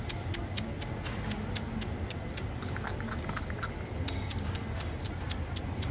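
Rapid, fairly regular clicking of plastic as two puppies chew and tug at a ring toy of plastic beads, about three to five clicks a second, over a steady low background hum.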